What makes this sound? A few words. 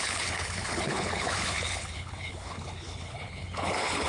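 pool splashing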